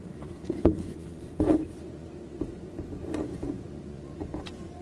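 Handling noise from the camera and a cardboard box: several soft knocks and brief rustles, the sharpest about a second in and near the end, over a steady low hum.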